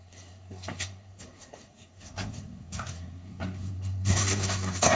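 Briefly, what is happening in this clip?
Kitchen utensils and dishes clinking and clattering.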